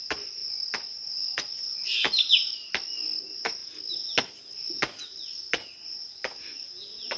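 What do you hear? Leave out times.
Steady, high-pitched chorus of insects, with birds chirping now and then.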